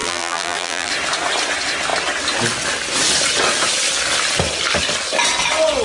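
A pot of frying oil on fire, sizzling and spattering with a dense, crackling hiss that grows brighter about halfway through as the flames flare up. A short falling cry comes near the end.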